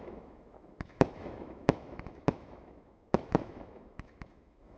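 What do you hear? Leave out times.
Aerial fireworks display.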